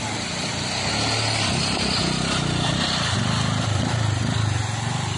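Small motorcycle engine running and revving unevenly as the bike is ridden over a log bridge; it grows louder about one and a half seconds in.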